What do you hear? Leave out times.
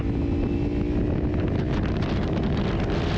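Kawasaki Ninja 300 parallel-twin engine with a Leovince exhaust, baffle removed, running at cruising speed, its pitch sagging and picking up again a few times. Heavy wind rumble on the microphone runs under it.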